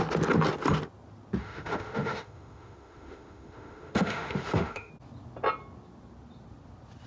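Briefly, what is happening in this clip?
Irregular knocks, scrapes and metal clinks of engine parts being handled: bolts pushed into a cardboard holder and the engine's main bearing girdle being moved.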